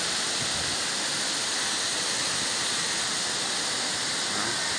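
Pongour waterfall: a steady rush of water cascading over its rock terraces, even and unbroken throughout.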